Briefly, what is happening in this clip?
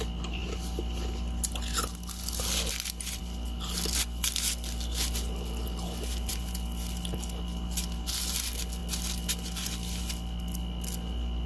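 Hollow balloon-ice shell being handled and pressed by gloved fingers, giving irregular crunches, crackles and snaps of ice, over a steady low hum.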